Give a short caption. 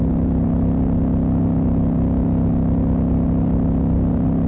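Triumph Scrambler motorcycle engine running at a steady highway cruise, its note holding one even pitch with no revving or gear changes.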